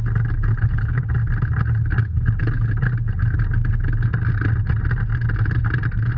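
Rally car's engine running at a steady pace, heard from inside the cabin, with a constant low drone.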